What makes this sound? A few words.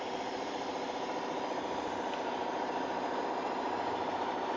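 RC truck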